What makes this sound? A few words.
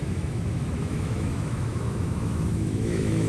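motorcycle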